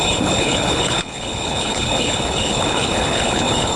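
Crickets chirping steadily in a pulsing high trill over steady hiss, with a couple of faint clicks in the first second or so.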